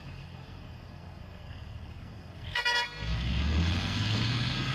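Heavy trucks' engines running low and steady, then a short horn toot about three seconds in. Right after it, a truck engine revs up, rising steadily in pitch and growing louder as it takes the strain of towing a bogged truck out of the mud.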